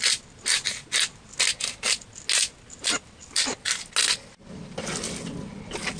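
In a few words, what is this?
pepper mill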